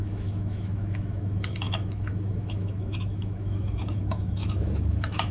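Light, irregular clicks and taps of small metal parts being handled as a slot car armature is seated in the commutator lathe's ball-bearing cradle and the drive belt is fitted, over a steady low hum.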